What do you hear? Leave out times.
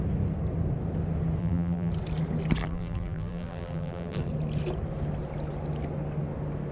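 River current rushing steadily, the river high with spring runoff.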